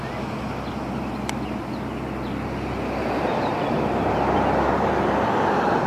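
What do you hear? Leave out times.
Street traffic.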